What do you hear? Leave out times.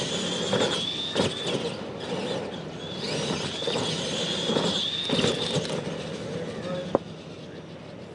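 Two radio-controlled monster trucks racing over a dirt track, their electric motors and gearboxes whining at a high steady pitch in two long runs, with scattered knocks from the tyres and suspension.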